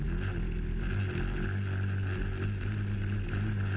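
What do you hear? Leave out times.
Dirt bike engine running hard on a trail ride, its pitch rising and falling over and over as the throttle is opened and closed, with a few sharp dips where the revs drop.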